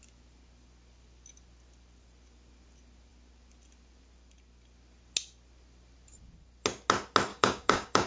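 Small metal parts being handled with faint ticks and one sharp click about five seconds in. Near the end comes a run of quick, sharp taps, about four a second, from a small white-faced gunsmith's hammer striking a Beretta PX4 Storm's slide as parts are tapped into place.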